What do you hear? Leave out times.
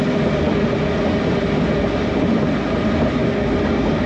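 Manx Electric Railway electric tramcar running along the line, heard on board: a steady rumble of wheels on the rails with a hum of motors and gearing.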